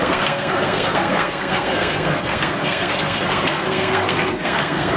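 Automatic paper dona (bowl) making machine running: a steady mechanical noise with a low hum and many small knocks.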